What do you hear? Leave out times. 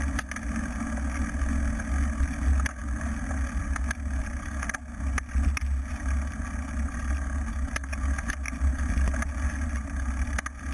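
Off-road motorcycle riding a bumpy dirt trail: the engine runs steadily under heavy wind noise on the mounted camera, with short knocks from the bumps.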